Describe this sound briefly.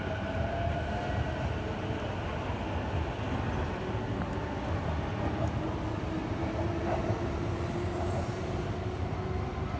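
Steady city ambience outside a railway station.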